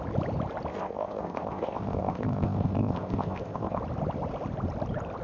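Shallow floodwater lapping and gurgling at the edge of a paved surface, many small splashes close together.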